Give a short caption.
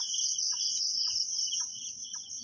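Night insect chorus.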